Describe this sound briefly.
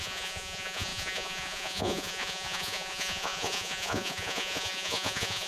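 Fish frying in hot oil in a pan: a steady sizzle, broken by a few short knocks.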